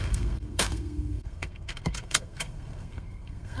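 About eight sharp clicks and light knocks, irregularly spaced, in the first two and a half seconds, then quieter.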